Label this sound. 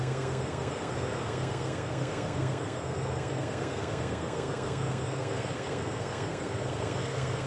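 drone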